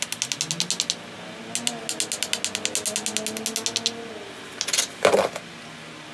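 Small abrading stone rubbed rapidly back and forth along the edge of a Flint Ridge flint biface, making a fast, even scratching-click rhythm of about seven strokes half a second in two runs, grinding the edge to strengthen the striking platforms. A louder knock comes near the end.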